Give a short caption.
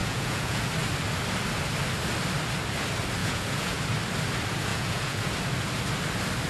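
Steady rush of falling water from a large waterfall.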